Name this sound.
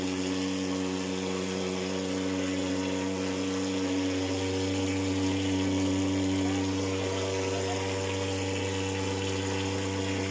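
fogging machine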